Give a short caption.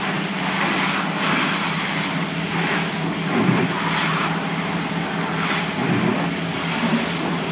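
Steady drone of a fire engine's engine running its pump, under the hiss of a hose stream spraying water onto a smouldering car's engine compartment. The spray noise swells and dips as the nozzle moves.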